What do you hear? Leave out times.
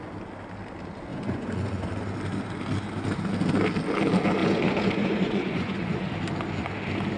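Bachmann OO gauge model train, a Caledonian Railway 812 class locomotive hauling coaches, running along the layout track: a low motor hum with a patter of small wheel clicks.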